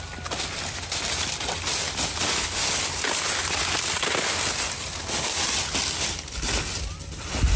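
Dry corn stalks, leaves and husks rustling and crackling, with several sharp snaps, as a person works through the stalks picking and handling ears of corn by hand.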